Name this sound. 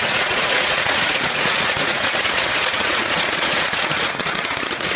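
firecrackers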